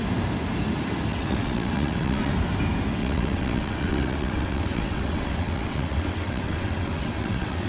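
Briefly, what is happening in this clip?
Loaded freight train of tank cars and covered hopper cars rolling past at slow speed, its wheels rumbling steadily on the rails.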